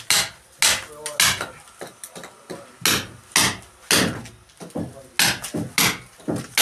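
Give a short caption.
Hammer striking a steel chisel into a concrete block wall, chasing a channel for conduit.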